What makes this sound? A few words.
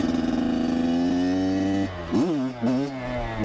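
dirt bike engine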